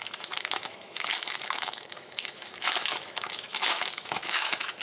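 Foil wrapper of a trading-card pack crinkling and crackling in the hands as it is worked and torn open: a continuous run of dense, irregular crinkles.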